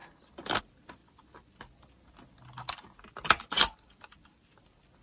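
Plastic casing of a Sanyo M4430 personal cassette player clicking as it is prised apart by hand: one click about half a second in, then a few sharper clicks a little past the middle.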